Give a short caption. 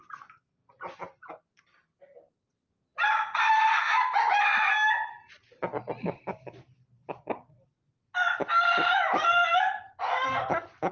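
Ayam ketawa (Indonesian laughing chicken) roosters crowing several times.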